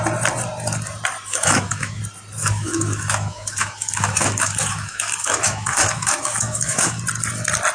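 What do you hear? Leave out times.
Plastic Transformers Siege Hound action figure being transformed by hand: many small, irregular clicks and snaps of its ratcheting joints and panels being swung and pegged into place.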